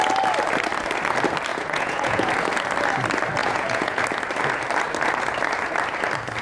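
Wedding guests applauding: a roomful of hands clapping densely, thinning out near the end. A brief voice calls out at the start.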